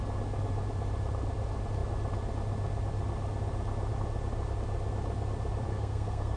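Cessna 172's piston engine running steadily at low taxi power: an even low drone with a faint, steady high whine over it.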